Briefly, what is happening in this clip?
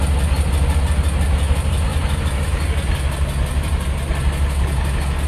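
Boat engine idling steadily, a low, even rumble.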